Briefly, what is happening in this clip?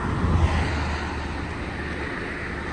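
Outdoor road noise.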